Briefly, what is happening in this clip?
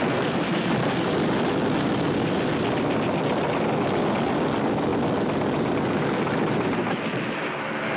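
Propeller aircraft engines running as a dense, continuous battle din on an old film soundtrack.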